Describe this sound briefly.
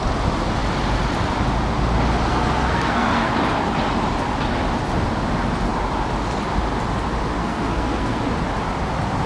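Steady outdoor background noise of road traffic, an even hiss with a low rumble underneath.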